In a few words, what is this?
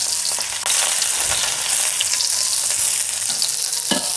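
frying food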